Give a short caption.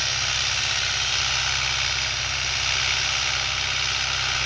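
Fiat 640 tractor's four-cylinder diesel engine running steadily under load while pulling a tine cultivator.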